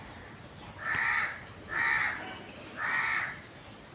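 A crow cawing three times, about a second apart, each caw about half a second long.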